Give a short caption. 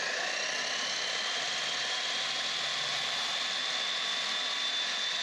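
Budget Harbor Freight sliding miter saw fitted with a diamond blade, running and grinding a scoring cut into a ceramic tile under a trickle of water: a loud, steady high whine with grinding.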